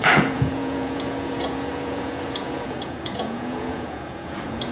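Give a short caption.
A switch clicks.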